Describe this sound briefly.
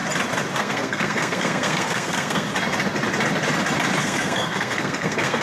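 Freight train tank cars rolling past on the rails: a steady wheel-on-rail noise threaded with many quick, fine clicks.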